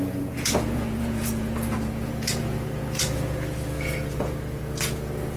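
Red-handled floral snips cutting carnation stems: a handful of sharp, separate clicks, about one a second, over a steady low hum.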